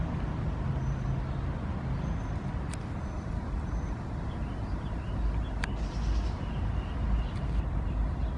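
Steady low outdoor traffic rumble, with a low hum early on. A few sharp clicks and faint short high chirps, about once a second, sound over it in the first half.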